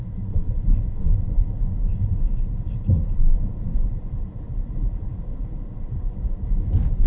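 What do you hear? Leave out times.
Road and tyre rumble heard inside the cabin of a Tesla Model S Plaid, an electric car with no engine note, driving steadily at low speed.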